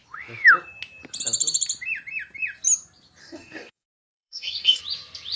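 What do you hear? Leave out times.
Tledekan pring songbird singing loud phrases of whistled up-and-down notes, sharp chirps and fast rolling trills, with short pauses between phrases.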